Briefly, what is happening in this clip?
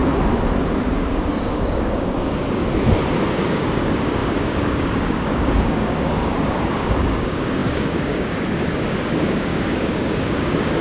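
Steady rush of a muddy river in flood flowing fast over rocks and past bridge piers.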